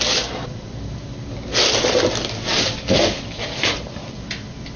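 Rustling, crinkling handling noise in several short bursts as a suede sneaker is turned over in the hands.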